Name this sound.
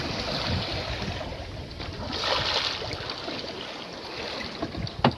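sailboat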